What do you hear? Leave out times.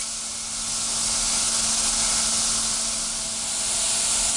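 Steady, high-pitched hiss of gas from a cryogenic setup.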